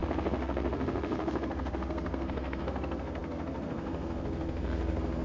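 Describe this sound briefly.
Helicopter passing overhead, its rotor chopping in a steady, rapid beat.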